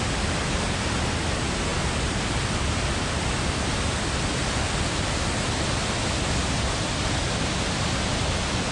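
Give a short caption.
Rushing water: a loud, steady, even rush with no breaks or changes.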